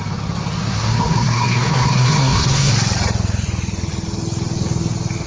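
A motor engine running, growing louder to a peak about two seconds in and then fading away.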